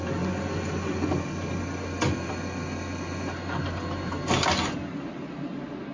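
A steady low hum with a light click about two seconds in and a short sharp clatter about four and a half seconds in. The hum then cuts out, leaving a steady hiss.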